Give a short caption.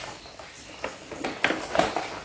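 A toy's clear plastic blister-pack dome crackling and clicking as hands press and pull at it to work the toy out.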